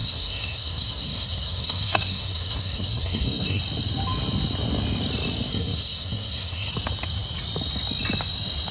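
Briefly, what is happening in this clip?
Steady high-pitched trilling chorus of insects.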